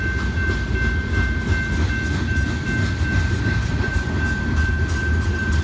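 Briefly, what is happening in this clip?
Freight train of covered hopper grain cars rolling past a grade crossing: a steady heavy rumble with frequent wheel clacks over the rail joints. A steady high ringing tone sounds over it.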